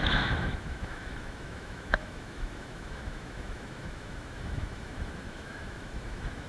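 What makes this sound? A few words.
wind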